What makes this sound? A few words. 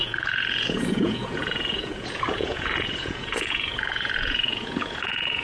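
frog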